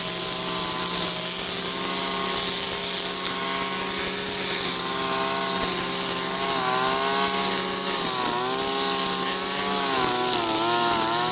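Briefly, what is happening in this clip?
Makita EM3400U two-stroke brushcutter running at high revs with a nylon line head cutting grass, the engine pitch sagging and recovering now and then as the line works through the grass.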